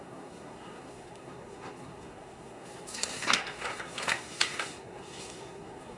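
A pen scratching across paper, with papers rustling on a desk: a handful of quick strokes about halfway through, over faint room tone.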